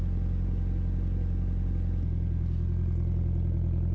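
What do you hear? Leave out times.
Nissan SR20DET turbocharged four-cylinder idling steadily through a large single-tip aftermarket exhaust, with no revs.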